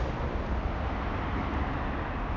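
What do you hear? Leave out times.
Steady city street traffic noise: a continuous low rumble of road traffic with a hiss above it, with no single vehicle or event standing out.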